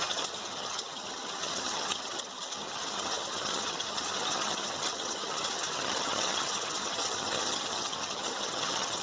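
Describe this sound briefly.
Steady rain falling, an even hiss of countless drops that holds at the same strength throughout.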